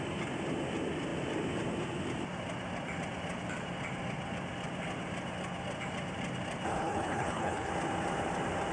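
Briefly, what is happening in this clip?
Steady drone of diesel locomotive engines idling around a depot, with a few faint steady tones over it. The sound changes abruptly several times.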